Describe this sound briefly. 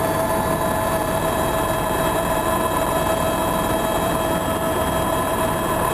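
Tour helicopter in steady flight, heard inside the cabin: a constant engine and rotor drone with a steady whine over a low rumble.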